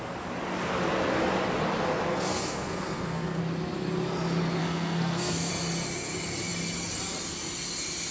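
Steady mechanical hum of workshop machinery with a low drone, and a high hiss that comes in abruptly about five seconds in.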